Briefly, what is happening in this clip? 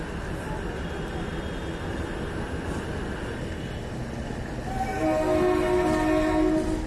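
DEMU train running with a steady rumble of wheels on rail.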